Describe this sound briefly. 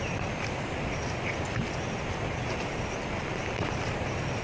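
A hand tool chopping into roots and soil at the base of a tree stump.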